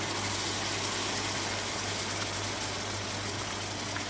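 Hot caramel of sugar and butter sizzling and bubbling hard in a steel pot as cream is poured into it, a steady hiss over a constant low hum.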